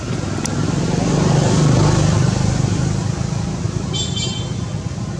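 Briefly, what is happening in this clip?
Road traffic running steadily.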